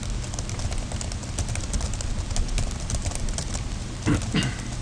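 Computer keyboard being typed on: a quick, irregular run of key clicks as keys are pressed to test that they all work, over a steady low hum.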